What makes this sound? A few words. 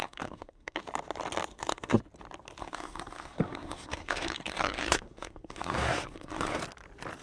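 plastic bag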